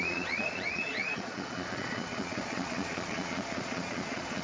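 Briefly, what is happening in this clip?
Polystar RH wicketer bag-making machine running, a steady mechanical noise with a fast repeating rhythm.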